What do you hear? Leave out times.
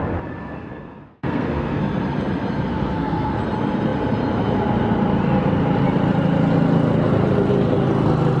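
Steady outdoor road traffic noise, with no one speaking.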